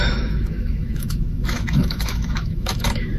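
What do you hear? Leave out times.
Plastic press-on nail tips being handled and tried against fingernails: a few small sharp clicks and soft rustling over a low steady room hum.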